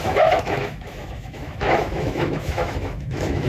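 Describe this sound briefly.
A latex party balloon being blown up by mouth: four long breathy blows into it, with quieter in-breaths between.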